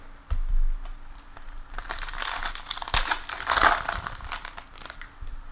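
A low knock about half a second in, then a baseball card pack wrapper crinkling and tearing open for about two seconds.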